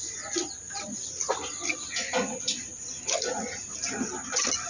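Milk squirting by hand from a cow's teats into a steel pot: faint, short swishing strokes about twice a second, with one louder stroke near the end.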